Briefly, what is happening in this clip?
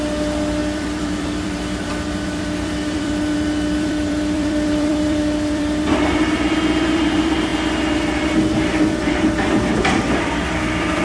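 Veneer press machine running with a steady machine hum and a constant whine.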